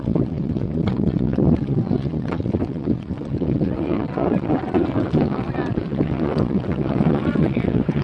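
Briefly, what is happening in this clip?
Wind buffeting the microphone, with indistinct voices talking in the background.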